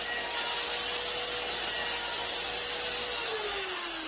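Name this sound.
sanding disc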